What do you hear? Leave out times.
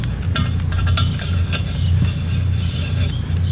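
Metal clinks and taps as the sliding T-handle of a clamp-on pallet fork's steel clamp screw is worked and turned.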